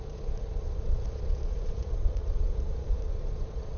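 Electric arc welding on a steel pipe fence rail and post: a steady crackling sizzle from the arc, over a low, even hum.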